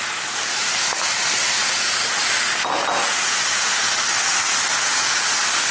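Diced tomato and okra sizzling steadily in hot oil in a skillet, just added to the pan for stir-frying. A couple of brief clicks come about a second in and again about three seconds in.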